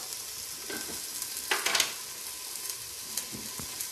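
Onions, tomatoes and spices sizzling steadily as they fry in a stainless steel pot. A wooden spatula stirs them, scraping and knocking against the pot a few times, loudest about one and a half seconds in.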